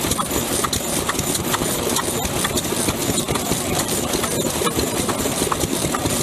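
Old single-cylinder stationary kerosene engines (hatsudōki) running: a steady chuffing rumble with regular sharp knocks about twice a second.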